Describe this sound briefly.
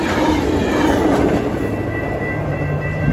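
Metrolink commuter train passing a grade crossing.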